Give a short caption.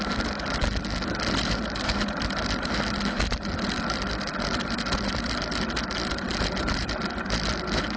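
Loud wind rush on the microphone with the tyre and road rumble of a bicycle riding over cracked asphalt, a steady roar with no breaks.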